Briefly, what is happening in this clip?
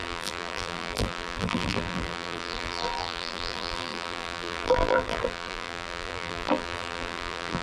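Dry sticks and twigs being handled and broken while a fire is laid.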